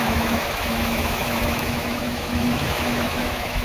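Small waves lapping near the microphone, with wind buffeting it, under the faint steady drone of a Sea-Doo jet ski engine running far out on the water.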